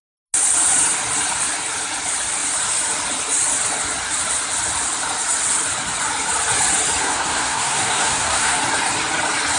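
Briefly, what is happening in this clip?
Waterfall crashing onto rocks into a pool.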